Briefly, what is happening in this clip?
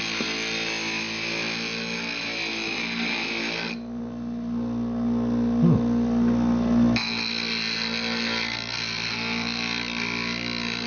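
Small Vevor bench grinder's motor running with a steady hum while an old steel chisel is ground on its fine grinding stone, giving a high scraping grind.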